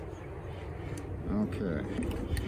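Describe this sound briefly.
Draw knife shaving a black locust timber peg clamped in a shave horse: a series of rasping cutting strokes as the blade peels shavings off the wood.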